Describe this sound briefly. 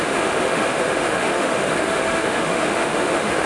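Large O&M machine tool running under power: its electric motors and pump units make a steady hum of several even tones over a broad hiss that does not change.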